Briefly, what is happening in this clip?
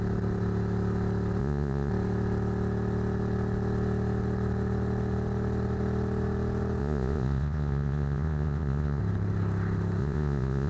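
Ducati GT1000's air-cooled L-twin engine with Termignoni exhaust running under way, picked up close above the pipes.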